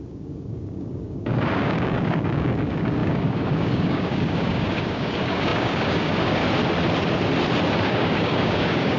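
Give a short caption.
Loud, steady roar of an electric arc furnace melting shop during steel tapping.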